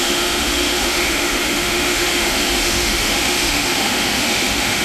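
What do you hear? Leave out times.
Cordless electric dog clipper running with a steady buzz as it shaves off a matted coat.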